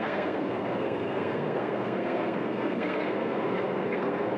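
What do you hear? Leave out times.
Trolley cars running on street rails, their wheels clattering steadily over the track amid street noise.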